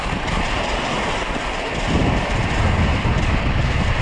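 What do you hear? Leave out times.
Skis sliding and scraping over snow on a downhill run: a steady, loud rushing noise with a deep rumble underneath.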